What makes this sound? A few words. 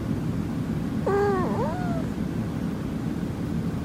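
cat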